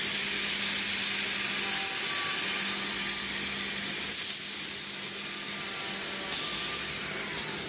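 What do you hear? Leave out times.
Horizontal CNC drilling machine running a boring cycle into a cabinet panel's edge: the spindle and drill cutting wood starts abruptly with a loud, steady hiss.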